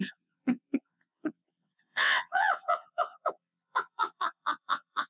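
A woman laughing hard: a few short bursts, then a high squealing laugh about one and a half seconds in, then a quick run of "ha" laughs, about four a second.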